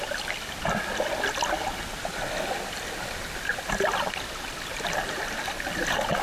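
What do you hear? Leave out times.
Shallow sea water sloshing and gurgling around a camera held just below the surface, swelling and easing with the small waves, with a few soft knocks.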